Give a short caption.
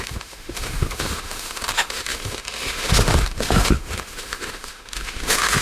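Latex modelling balloons rubbing, creaking and squeaking against each other as they are twisted and wrapped into pinch twists.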